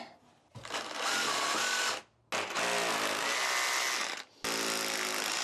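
Circular saw cutting fibre-cement backer board in repeated bursts of a second or two, stopping and starting again between them.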